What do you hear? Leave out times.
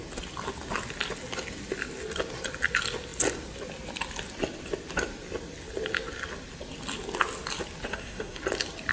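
A person biting and chewing steamed snake, with many irregular crisp crunches and wet mouth sounds.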